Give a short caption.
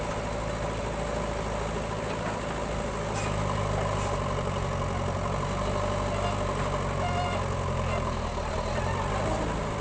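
Diesel engine of a JCB backhoe loader running while it digs with its backhoe arm, the engine note shifting as the hydraulics take load, with a tractor's diesel idling alongside.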